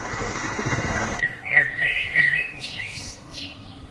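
Motorcycle running over a rough dirt track for about the first second and a half, then that noise cuts out suddenly and birds chirp: several short calls sweeping up and down in pitch, the loudest about two seconds in.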